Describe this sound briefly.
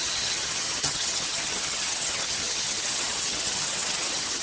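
Air plasma cutter (Unimig Razor Cut 45) on a CNC table cutting 3 mm aluminium plate: a steady loud hiss of the arc and its air flow.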